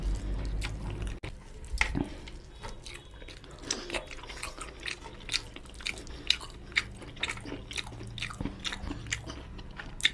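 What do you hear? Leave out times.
Close-miked eating of mutton curry and rice by hand: chewing with many short wet mouth clicks and smacks, and fingers squishing rice into the gravy.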